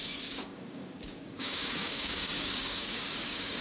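Air hissing through a fluidized bed of low-density polyethylene powder as hot steel handles are dipped in it for coating. A short hiss at the very start and a click a little past a second in, then a steady, louder hiss from about one and a half seconds in.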